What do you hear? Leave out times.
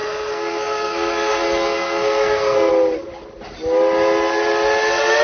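Dollywood Express steam locomotive's whistle sounding a chord of several tones. It gives one long blast with three brief dips in it.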